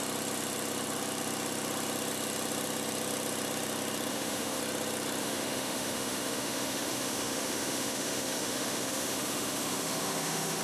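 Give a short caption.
MEP-002A 5 kW military generator's diesel engine running steadily under load as the electrical load on it is raised.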